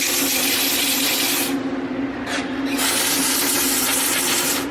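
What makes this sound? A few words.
aerosol spray can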